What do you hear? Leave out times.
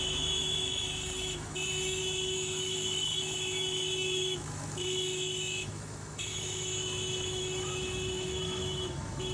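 Old farm tractor engines, a green John Deere among them, running as the tractors drive past in a procession.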